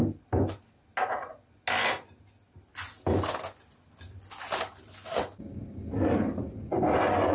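A metal spoon knocking and clinking against a glass mixing bowl, several sharp taps with one bright ringing clink about one and a half seconds in, then the heavy glass bowl knocked down on the stone countertop and a glass dish slid across it with a longer scraping rustle near the end.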